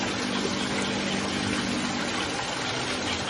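Steady rushing of water flowing along a concrete channel, with a low steady hum underneath that stops near the end.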